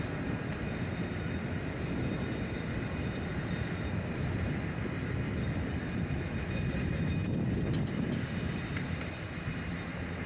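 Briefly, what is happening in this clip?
Crane engine running steadily while lifting a boat, a continuous mechanical rumble.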